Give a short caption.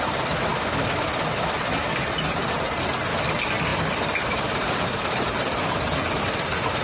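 A rotary filling and capping machine for 5-litre water bottles running steadily: a dense, even mechanical clatter and hum with scattered sharp clicks.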